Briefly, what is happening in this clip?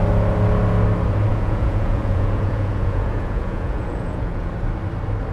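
Air-cooled flat-six of a 1977 Porsche 911 spec race car, heard from inside the cockpit, running at part throttle on a slow lap.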